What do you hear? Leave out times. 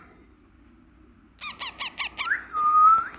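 Baby parakeet calling: three loud, held squawks that each end in a sharp upward flick, with quick runs of short chirps between them.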